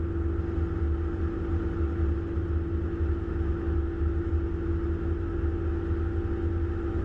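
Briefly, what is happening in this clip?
Gyroplane's engine and propeller droning steadily in flight, heard on board, over a heavy low buffeting rumble.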